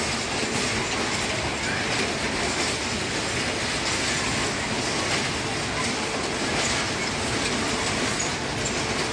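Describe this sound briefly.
Whip ride running: its small wheeled cars roll around the platform, a steady rolling rumble with many small clicks and rattles that does not let up.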